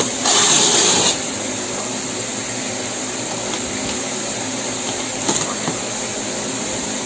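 Gift-wrapping paper ripped by a child's fingers in one short, loud rustling tear about half a second in, then a steady faint hiss with a couple of light taps on the box near the end.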